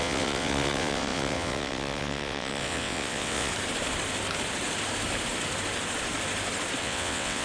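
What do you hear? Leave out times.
Steady rush and splash of water churned by a fishing pond's aerators.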